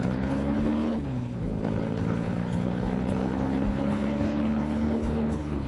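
Motorcycle engine pulling under throttle. Its pitch rises, drops sharply about a second in as the revs fall, then climbs steadily again.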